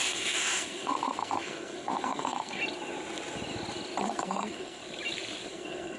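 Outdoor ambience with a short, rapid trilling call, a quick string of pulses repeated four times a second or two apart. There is a burst of rustling hiss in the first second.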